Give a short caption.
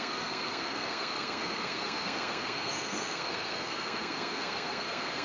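Shallow river rushing over rocks in rapids, a steady broad hiss of moving water.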